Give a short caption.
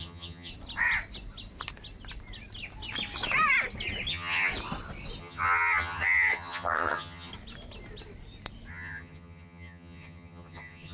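House crows cawing.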